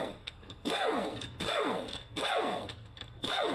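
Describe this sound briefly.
Hand ratchet run back and forth on the valve-body bolts of a 5R55E transmission, backing them out.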